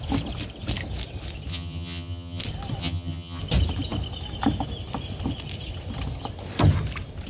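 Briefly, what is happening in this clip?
Cast net being hauled up out of the water by hand alongside a small boat: water dripping and splashing off the mesh.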